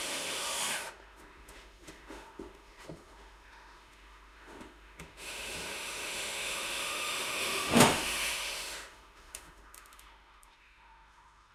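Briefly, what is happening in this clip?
Power drill driving screws into aluminium chequer plate, in three runs.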